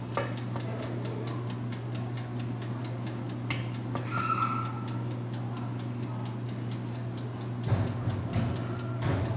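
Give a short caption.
Steady, evenly spaced ticking over a low, even hum.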